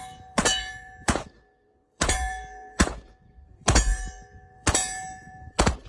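9mm pistol (FMK 9C1 Gen 2) firing at steel plate targets: sharp shots, each followed by the ringing clang of a struck steel plate. There are about eight, roughly one a second, with a short silent gap about two seconds in.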